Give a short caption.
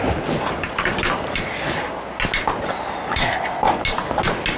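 Light, irregular clicks and clinks of a measuring spoon and a small wooden spatula against a ceramic mixing bowl and a cardboard baking soda box, as baking soda is measured out.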